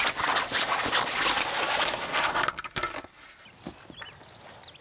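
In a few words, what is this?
awning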